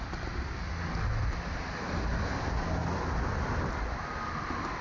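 Traffic on a busy city street: a steady rumble of car engines and tyres, with wind buffeting the microphone.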